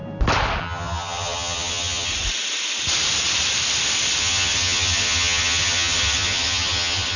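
A sudden bang about half a second in, then a loud, steady hiss of escaping steam that fades near the end: a steam locomotive's firebox backdraft explosion.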